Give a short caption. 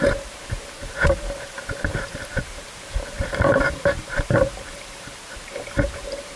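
Underwater recording.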